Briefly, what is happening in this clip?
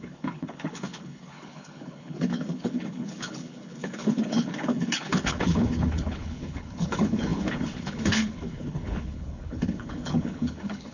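A knife chopping vegetables on a wooden cutting board: many irregular sharp knocks and clicks, mixed with dishes and utensils clattering.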